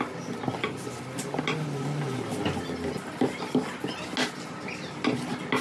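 Wooden rolling pin rolling out dough on a silicone baking mat: a soft rolling sound, then several sharp light knocks in the second half as the pin is worked back and forth.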